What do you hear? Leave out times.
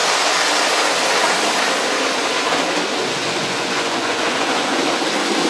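Hornby OO-gauge HST model train, newly fitted for DCC, running on the layout track: a steady rolling noise from its motor and wheels on the rails, growing louder several times as it comes round past the camera.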